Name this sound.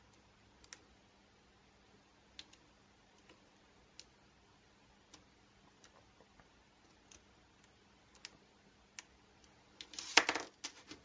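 multimeter probe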